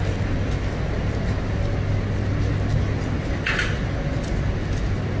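City street ambience: a steady low hum of traffic, with one short high squeak about three seconds in.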